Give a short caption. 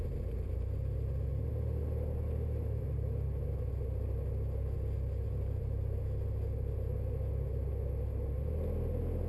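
Piston engine of a Robin light aircraft at low taxi power, heard inside the cabin as a steady low drone.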